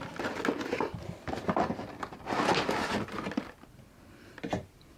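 Clear plastic figure packaging crinkling and crackling irregularly for about three and a half seconds as it is handled, then falling quiet apart from a few light clicks near the end.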